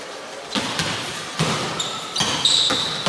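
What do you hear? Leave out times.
Basketballs bouncing on a hardwood court: several separate thuds at irregular spacing.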